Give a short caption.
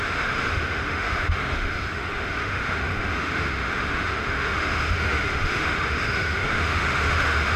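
Steady wind rush over the camera microphone and rumble from travelling a rough dirt trail.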